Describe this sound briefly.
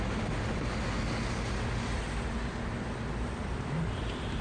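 Steady rumble of a car and road traffic heard from inside the car's cabin, with a few faint clicks.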